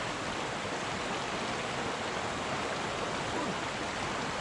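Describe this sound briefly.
Shallow stream rushing steadily over rocks and small rapids.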